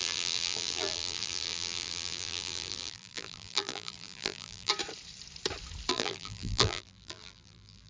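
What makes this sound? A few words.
frying fish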